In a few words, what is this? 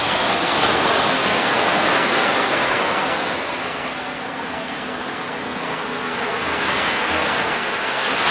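ocean waves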